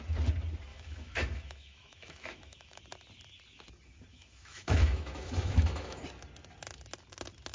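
Firewood logs thudding and knocking as they are pushed into a burning barrel wood stove, in two bouts of heavy thuds, the second starting about five seconds in, with scattered short clicks between.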